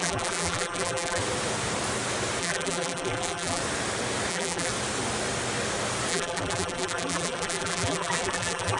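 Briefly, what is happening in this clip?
Steady outdoor background hiss with faint, indistinct voices of distant people.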